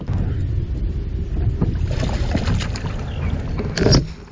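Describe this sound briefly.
Largemouth bass thrashing and splashing at the surface as it is scooped into a landing net. The water noise and knocks of the net handle sit right at the microphone.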